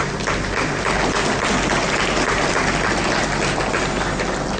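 Audience applause: scattered hand claps that thicken into steady clapping and thin out again near the end.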